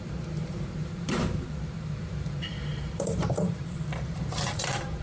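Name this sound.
tweezers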